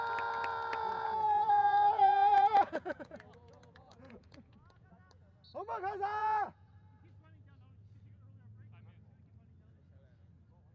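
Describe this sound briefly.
Loud, drawn-out shouting from a man's voice close to the microphone.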